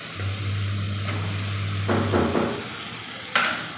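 Kera (tuna) chunks and spiced masala sizzling gently in a clay pot, stirred with a silicone spatula that scrapes the pot's side a little after two seconds; one sharp knock about three and a half seconds in.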